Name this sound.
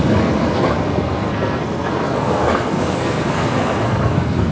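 ocean waves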